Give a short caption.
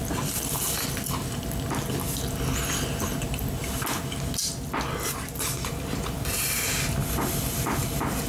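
Chopsticks clicking and tapping against ceramic plates and bowls at irregular intervals, mixed with close-up wet chewing sounds of a person eating.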